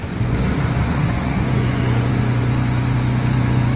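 An engine running steadily at a distance, a low even hum that grows a little stronger about one and a half seconds in.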